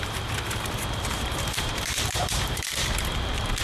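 Dry cedar kindling twigs snapping and crackling as they are broken up by hand, with a few sharp cracks in the second half.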